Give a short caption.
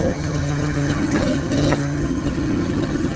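Kawasaki KDX two-stroke dirt bike engine being ridden, its pitch rising and falling over and over as the throttle is worked.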